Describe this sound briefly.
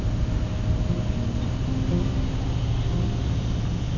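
Steady low rumble of a vehicle driving along a paved road, with road and engine noise at an even level.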